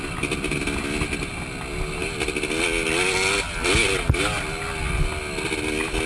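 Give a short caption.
2005 Yamaha YZ250 two-stroke dirt bike engine under way, its pitch rising and falling again and again as the throttle is worked. Knocks and rattles from the bike over rough ground come through now and then.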